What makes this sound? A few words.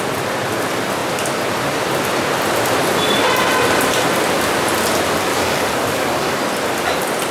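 water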